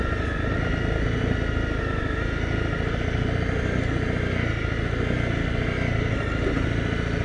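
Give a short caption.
Honda CRF250 Rally's single-cylinder engine running steadily under way on a dirt track.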